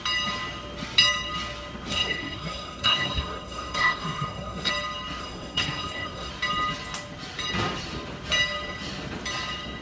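Canadian National 89 steam locomotive's bell ringing steadily, about one clang every three-quarters of a second, each stroke ringing on and fading before the next.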